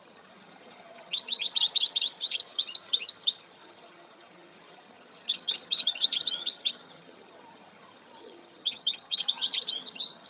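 European goldfinch singing: three phrases of rapid, high twittering notes, each about two seconds long with short pauses between, the last ending in a fast trill.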